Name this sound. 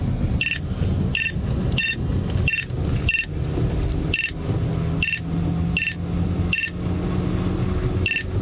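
radar detector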